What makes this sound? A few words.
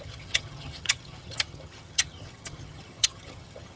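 chewing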